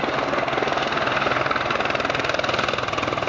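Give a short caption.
Airbus Helicopters EC130T2 helicopter, with its Arriel turboshaft and Fenestron tail rotor, running and lifting off into a low hover.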